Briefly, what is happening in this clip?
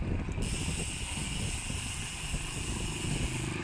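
Wind buffeting the microphone and tyre rumble of a bicycle riding on concrete.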